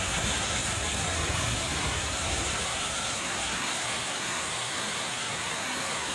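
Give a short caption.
Katsura River in flood, swollen and muddy after heavy rain, rushing past bridge piers and over a weir: a steady, even rush of water.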